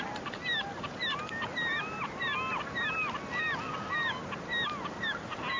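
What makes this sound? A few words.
bird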